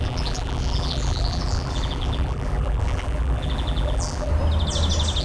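Several small songbirds singing at once: warbling phrases and short chattering runs of quickly repeated high notes, from warblers. Under them runs a steady low background rumble.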